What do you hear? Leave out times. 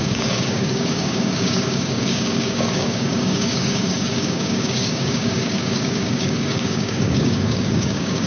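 Fried rice sizzling in a hot pan as it is stirred with a spatula, with a few scrapes and clicks.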